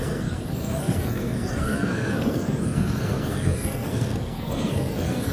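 Electric 1/10 RC touring cars racing on a carpet track, their motors and drivetrains making high-pitched whines that repeatedly rise and fall as they accelerate and slow, over a steady low rumble.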